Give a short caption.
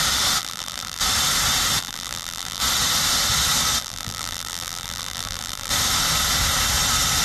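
Steam locomotives standing with steam escaping: a steady, continuous hiss.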